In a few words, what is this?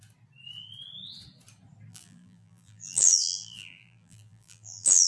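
white-eye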